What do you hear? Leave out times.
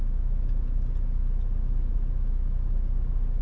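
Steady low rumble of a semi-truck's diesel engine heard from inside the cab, with a few faint clicks.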